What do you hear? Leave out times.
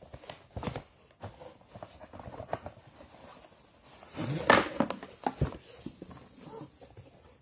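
Cardboard box being opened and handled, with scattered taps, scrapes and rustles.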